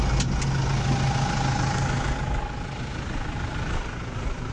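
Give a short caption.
New Holland T4.75 tractor's four-cylinder diesel engine running steadily, heard from inside the cab.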